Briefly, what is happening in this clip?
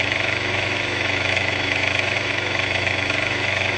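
Small engine of a mixer running steadily at a constant speed, with an even mechanical drone.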